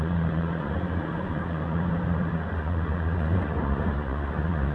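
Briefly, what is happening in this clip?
Steady road noise inside a moving car's cabin at motorway speed: tyre noise with a low, steady engine drone.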